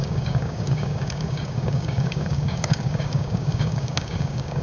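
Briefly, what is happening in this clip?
Wood fire burning: a steady low rumble with irregular sharp crackles and pops scattered throughout.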